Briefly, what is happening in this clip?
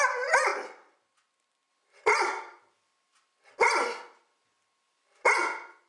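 Chocolate Labrador barking.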